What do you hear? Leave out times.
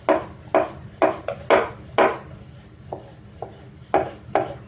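Wooden rolling pin working dough out thin on a round wooden board, making short clacks and knocks.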